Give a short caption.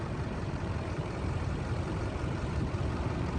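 6.6-litre Duramax turbo-diesel V8 of a Chevrolet 4500HD truck idling steadily, heard close up from the open engine bay.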